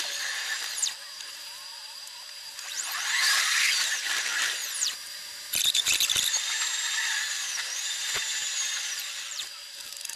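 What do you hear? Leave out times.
Tram wheels squealing against curved rails: high-pitched shrieks that waver and glide up and down in several bouts, with quieter rolling between them.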